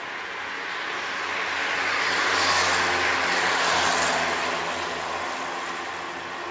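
Keikyu electric trains running past on the tracks: a rumble of wheels and running gear with a steady hum, swelling to its loudest about two and a half to three and a half seconds in, then fading.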